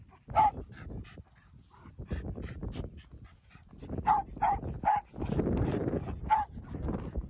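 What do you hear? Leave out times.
A dog barking in short, sharp single barks, bunched in twos and threes with pauses between, about ten in all.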